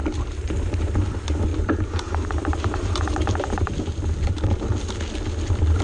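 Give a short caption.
Mountain bike descending a steep dirt single track: a steady low rumble of tyre vibration and wind on the microphone, with frequent short rattles and knocks as the bike runs over roots and rocks.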